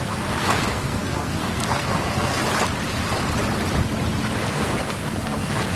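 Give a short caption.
Small waves lapping and splashing irregularly on a sandy lakeshore, over wind and a steady low hum.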